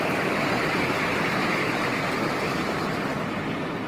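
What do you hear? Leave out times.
Gauge 3 garden railway train, a small diesel-outline locomotive hauling a long rake of coal wagons and coaches, rumbling past on the track as its wheels roll over the rails.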